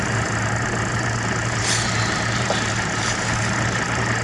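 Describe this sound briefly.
Steady low hum of a bass boat's electric motor running, with a few faint clicks.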